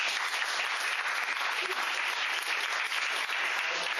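Applause from a small group of seated onlookers, hand clapping that starts suddenly and holds steady.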